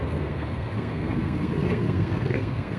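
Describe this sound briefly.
Truck-mounted Soosan crane's engine running steadily under load while the hydraulic boom lifts a concrete utility pole.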